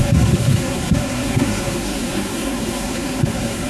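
A steady electrical hum, the mains buzz of the sound system. Over it come a few dull low thuds: a cluster in the first half second, one about a second in, and the loudest about three and a half seconds in.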